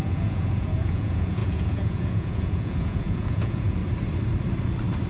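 Steady low rumble inside the cabin of a four-engine Airbus A340 airliner descending on approach: engine and airflow noise heard from a window seat.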